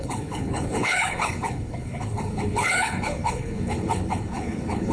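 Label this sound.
rooster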